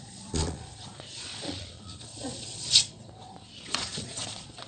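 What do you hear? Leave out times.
Labrador puppies shuffling and snuffling on cloth in a cardboard box, with scattered small scratches and knocks and a few faint squeaks.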